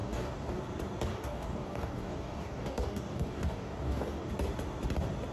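Hollow plastic toy football bouncing on a tiled floor and being patted by hand: scattered, irregular taps and knocks, the loudest about five seconds in.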